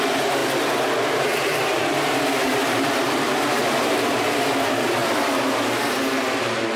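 MotoGP racing motorcycles running flat out along the straight, several high-revving engine notes overlapping, their pitch rising and falling as the bikes pass.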